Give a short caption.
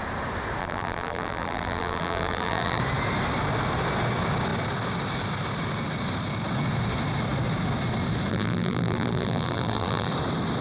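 Boeing 767 freighter's twin turbofan engines just after touchdown.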